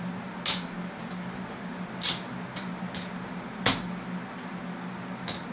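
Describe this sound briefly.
Casino chips clacking as they are stacked and set down on a craps table layout.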